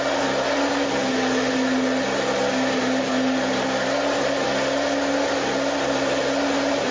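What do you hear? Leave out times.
A few short beeps.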